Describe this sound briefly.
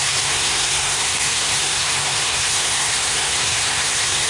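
Soaked basmati rice sizzling as it fries in hot fat in a pot, being toasted before the stock is added.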